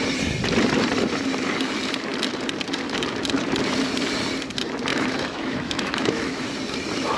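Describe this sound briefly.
Mountain bike being ridden down a dirt trail: a steady rush of wind over the microphone and tyres on dirt, with the bike rattling over bumps and a few sharp knocks.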